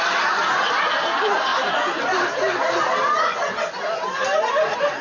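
Audience laughing and chattering, many voices at once.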